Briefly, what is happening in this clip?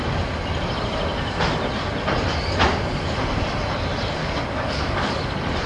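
Train passing on the line.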